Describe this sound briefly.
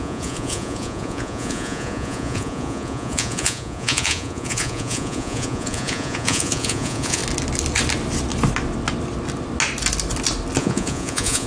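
Irregular small clicks, ticks and scrapes as a pointed tool pries a cracked iPad 6 digitizer glass loose from its frame.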